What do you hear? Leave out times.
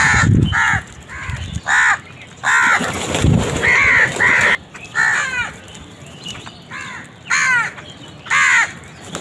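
A flock of house crows cawing over and over, short harsh calls overlapping one another as the birds compete for scattered grain.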